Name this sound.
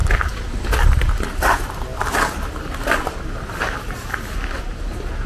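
footsteps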